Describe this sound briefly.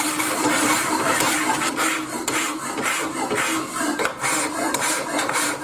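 Hand file, held at a fixed angle by a rod-and-clamp filing jig, rasping along the steel of a knife blade forged from an old file, in steady back-and-forth strokes. This is hand-filing of the cutting-edge bevel.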